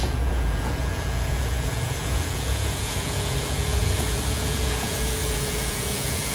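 Driveshaft balancing machine spinning a driveshaft. It starts up at the beginning and runs steadily as a low mechanical hum, with a faint whine that rises slightly in pitch. The freshly straightened shaft runs true enough that it needs no balance weight.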